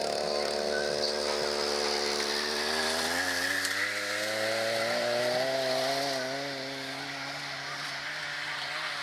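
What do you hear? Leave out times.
Motor of a dog-track lure machine running steadily.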